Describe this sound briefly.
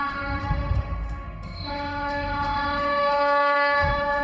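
Budd RDC railcar's horn sounding a chord in four blasts, long, long, short, long: the standard grade-crossing signal. After the horn stops, the wheels click faintly over the rail joints as the cars roll past.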